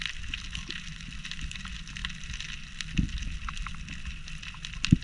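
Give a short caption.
Underwater ambience picked up by a camera in its waterproof housing: a steady scatter of faint crackling clicks over a low rumble.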